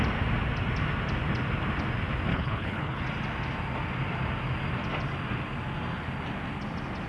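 Diesel locomotive engine running as the locomotive moves slowly away, its low rumble gradually fading.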